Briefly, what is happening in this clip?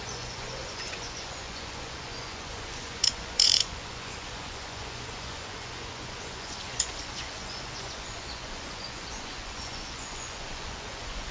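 Outdoor lakeside ambience: a steady low rumble of background noise, with small birds chirping and a pigeon cooing now and then.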